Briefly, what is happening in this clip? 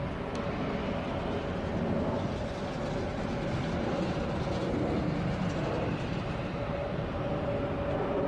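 Jet airliner engines running loud and steady, with a held tone in the roar.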